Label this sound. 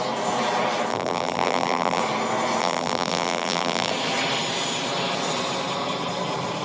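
jet engine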